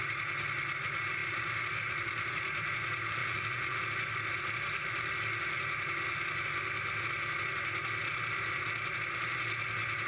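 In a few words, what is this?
dragster engine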